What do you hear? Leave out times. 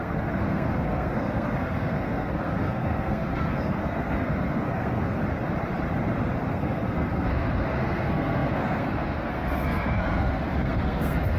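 Steady rush of river water pouring through the gates of a movable dam, a continuous noisy roar.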